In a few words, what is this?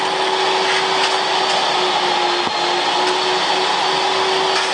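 vacuum cleaner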